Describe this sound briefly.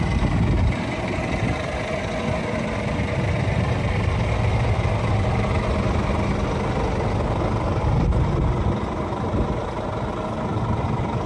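Scania truck's diesel engine running as the truck pulls slowly forward.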